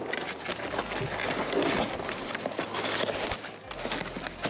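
Cardboard takeout box being handled and opened close up: paperboard scraping and rustling with many short sharp clicks and knocks.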